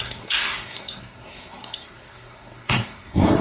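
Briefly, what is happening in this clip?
Computer mouse clicks and keyboard keystrokes: scattered sharp clicks, several in quick pairs.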